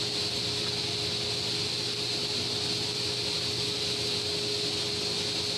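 Steady whir of workshop machinery running: a constant hum with an even hiss above it, unchanging throughout.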